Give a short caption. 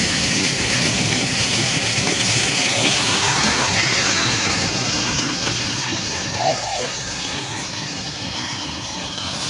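Water running along a street gutter and pooling at the curb.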